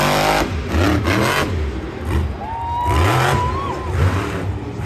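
Monster truck's supercharged V8 revving hard in repeated bursts, rising and falling, the loudest burst right at the start.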